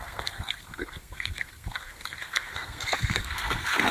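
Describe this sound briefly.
Shallow river water sloshing and splashing as men wade and drag a fishing net through it, with wind buffeting the microphone in uneven low rumbles.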